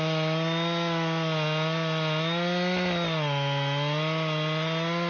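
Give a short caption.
Husqvarna 576 XP two-stroke chainsaw with a 32-inch bar running hard under load, ripping lengthwise through a red oak log in an Alaskan chainsaw mill, its pitch wavering slightly with the load.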